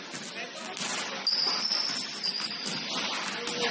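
Basketball game sounds in a large echoing gym: indistinct players' voices, a sharp ball bounce about a second in, and a high sneaker squeak on the hardwood floor soon after.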